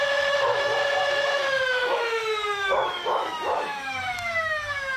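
Motors of a Foxfire Talon Select 3D-printed flywheel foam-dart blaster whining at a steady pitch, then spinning down with a steadily falling whine from about one and a half seconds in once the trigger is let go. A dog barks a few times in the background.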